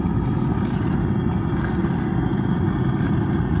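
Steady low roar of a metal-melting furnace's burner running under a pot of molten aluminium, with a few faint clicks.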